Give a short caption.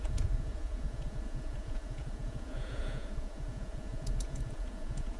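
Scattered computer keyboard key presses and mouse clicks, sharp and irregular, with a few soft breaths into the microphone over a steady low hum.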